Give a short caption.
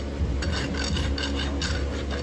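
Hoof rasp scraping across a horse's shod hoof in repeated quick strokes, over the steady low hum of a barn fan.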